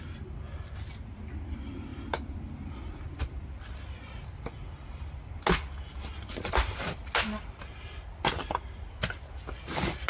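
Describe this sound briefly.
Axe splitting firewood on a wooden chopping block.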